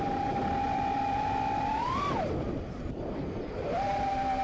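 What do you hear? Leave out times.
Brushless motors and propellers of a 5-inch FPV freestyle quadcopter (T-Motor F40 II 2400kv motors, DAL 5060 props) whining in flight, heard from its onboard camera, the pitch stepping up and down with the throttle.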